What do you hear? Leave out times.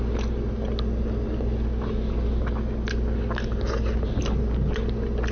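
Close-up eating sounds: a crisp Oaxaca-cheese taco shell being bitten and chewed, with crunching and many small mouth clicks.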